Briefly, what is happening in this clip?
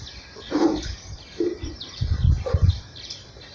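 Small birds chirping and twittering over a faint outdoor background.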